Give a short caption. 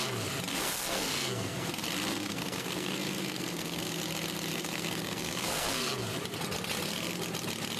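Dodge dragster's engine warming up through open zoomie headers, idling loudly and unevenly.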